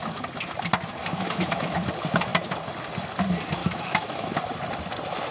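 Many fish thrashing in a seine net drawn tight in shallow pond water: continuous splashing with frequent sharp slaps at the surface.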